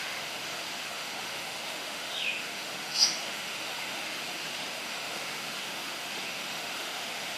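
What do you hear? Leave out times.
Steady rush of running water.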